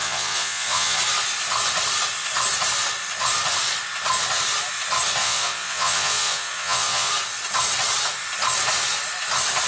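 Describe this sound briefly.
Ty2-class two-cylinder 2-10-0 steam locomotive working under load.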